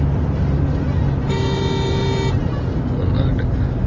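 Steady low rumble of a car on the move, with a vehicle horn sounding one steady honk of about a second near the middle.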